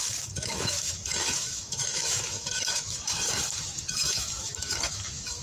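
Small metal hand trowel scooping and scraping dry, gritty soil and tipping it over the roots to backfill them: a run of short, irregular scrapes with a few sharp metallic clicks.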